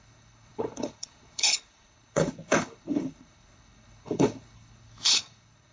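Folding knives being handled and set down on a cutting mat: a series of soft knocks and sharp clicks in short clusters, the loudest and sharpest about five seconds in.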